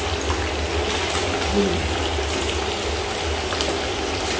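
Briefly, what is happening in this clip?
Short mackerel sizzling as it fries in oil in a frying pan, with a metal spatula scraping and clicking against a steel saucepan as its yellow spice mixture is stirred.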